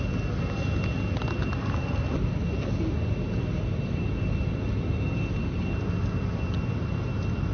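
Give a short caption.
Steady drone of a jet airliner cabin, engine and air-conditioning noise with a thin constant whine above it, and a couple of faint clicks.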